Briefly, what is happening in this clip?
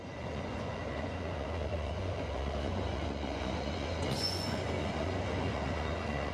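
VIA Rail F40PH-2 diesel locomotive and its passenger coaches rolling slowly past, the engine giving a steady low drone. The wheels squeal on the rails in several short, high screeches.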